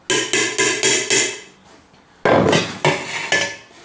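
Metal serving spoon knocking against a stainless-steel pan and plate while dishing up rice: about five quick taps in the first second or so, then a louder clatter about two and a half seconds in, followed by a few more knocks.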